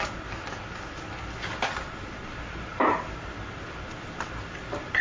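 A few light taps and clicks from fingers handling a sticker and the paper planner page, the sharpest about three seconds in. Near the end a woman starts humming a single steady note.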